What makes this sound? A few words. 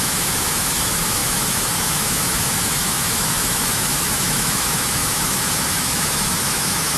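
weir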